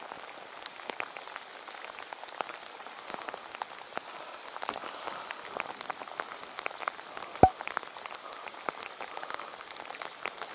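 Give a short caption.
Heavy rain falling on the lake surface: a steady, dense patter of drops close to the microphone. Four sharper, louder taps stand out from it at irregular intervals.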